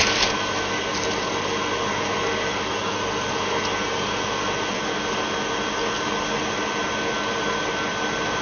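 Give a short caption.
KitchenAid stand mixer running steadily, whisking a batch of Italian meringue while it cools; an even motor whine with a few steady tones.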